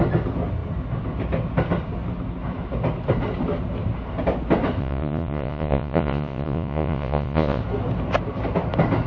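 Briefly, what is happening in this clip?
Train running along the line, heard from inside the passenger car: a steady low rumble with irregular clacks of the wheels over the rails.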